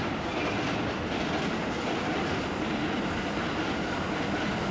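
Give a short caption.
A freight train of cement hopper wagons hauled by a JR Freight EF510-500 electric locomotive rolling past, with a steady rumble and clatter of wheels over the rail joints.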